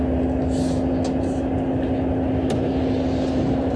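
Volvo FH540 truck's diesel engine running steadily, heard from inside the cab while it creeps in stop-and-go traffic. It gives a constant low hum with one steady tone, and a couple of faint clicks come through.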